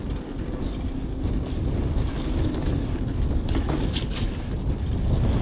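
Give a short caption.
Wind buffeting the microphone while a Huffy Good Vibrations klunker rolls down a wet dirt trail: a continuous low rumble of tyres and wind, with scattered clicks and knocks over the bumps.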